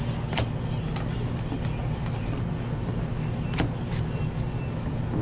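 2018 Topps Series 1 baseball cards being flipped through by hand, with a few faint card flicks, the clearest about half a second in and about three and a half seconds in. A steady low hum runs underneath.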